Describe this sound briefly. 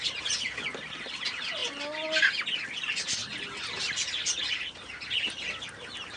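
Many small birds chirping at once, a dense, continuous chatter of quick high chirps.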